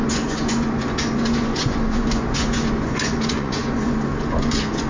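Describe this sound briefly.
Steady low machine hum in a small room, like a fan or air conditioner, with frequent light clicks and taps scattered throughout.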